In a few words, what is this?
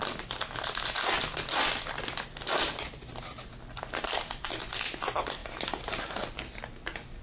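plastic wrapper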